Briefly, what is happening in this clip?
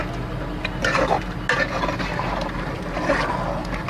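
Steel ladle stirring a potato and eggplant curry in a metal pot, clinking sharply against the pot several times.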